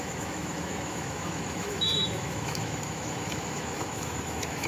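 Steady low background noise with a few faint clicks, and a brief high chirp about two seconds in.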